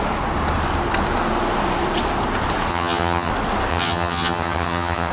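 Steady city road traffic noise from cars passing on the avenue, with a few light, sharp clicks scattered through it.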